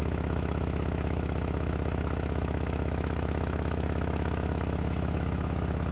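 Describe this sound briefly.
Motorcycle engine running steadily at an even pitch.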